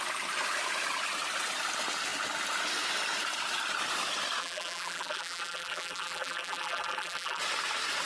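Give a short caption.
Steady trickling of running water, even and unbroken.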